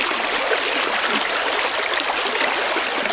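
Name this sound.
stream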